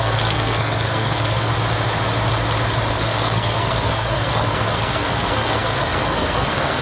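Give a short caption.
Steady motor noise: a low hum under a high-pitched whine, running evenly throughout.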